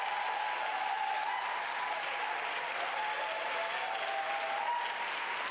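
An audience applauding steadily, with a few drawn-out voices calling out over the clapping.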